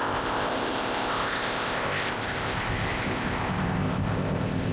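A four-wheel-drive ute driving through a shallow flooded crossing on a dirt road, its tyres splashing and rushing through the water over the steady running of its engine as it passes close by. The splashing is loudest in the first half.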